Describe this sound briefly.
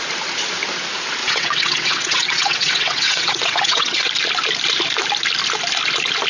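Water trickling from a bamboo spout into a small pond in a steady hiss.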